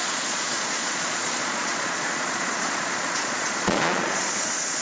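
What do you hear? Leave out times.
Rotary PET-bottle filling machine running with a loud, steady hiss, broken by two sharp bangs.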